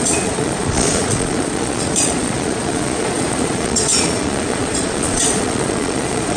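Metal thurible clinking on its chains as it is swung to incense the Gospel book: several sharp metallic chinks, a second or two apart, the loudest about two, four and five and a half seconds in, in a reverberant church.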